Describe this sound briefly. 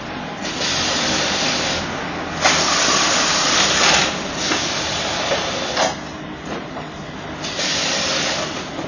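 Best Pack RS22 random case sealer running: a steady drive motor and belt hum.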